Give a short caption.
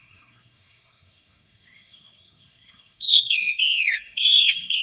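Oriental magpie-robin singing.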